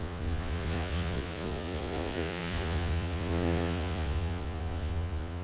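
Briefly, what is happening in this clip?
Storm waves breaking against a seawall and over a promenade railing, with spray and strong wind rumbling on the microphone.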